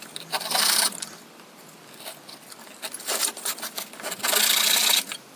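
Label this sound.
hand saw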